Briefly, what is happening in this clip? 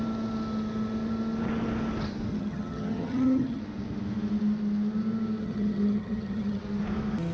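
Arctic Cat snowmobile engine running at a steady cruising note while riding.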